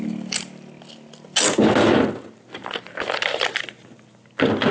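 Clear plastic bag crinkling as it is handled and lifted out of a hard plastic case, in a few short rustling bursts, the loudest about one and a half seconds in.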